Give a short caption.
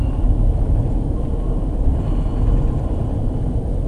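Steady low rumble of an Amtrak passenger train car riding along the rails, heard from on board.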